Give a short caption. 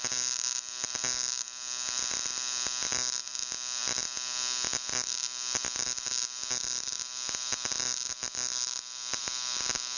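AC TIG welding arc on aluminium, at 100 amps with a 120 Hz AC frequency and 20% electrode-positive balance: a steady buzz with fine crackling over it.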